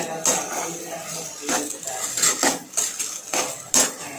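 A steel spatula scraping and knocking against a nonstick pan as a mashed potato filling is mixed. The knocks are faint and irregular, the sharpest about four seconds in.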